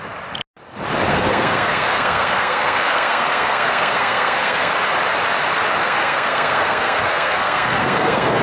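The flooded River Suir rushing and churning as white water through the arches of a stone bridge, a steady loud rush. A brief break about half a second in, after which the rushing is louder; it cuts off again just before the end.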